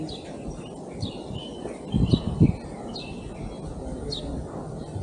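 Small birds chirping: short, high, downward-sliding chirps repeated about once a second over a low outdoor rumble, with a brief low thumping about two seconds in.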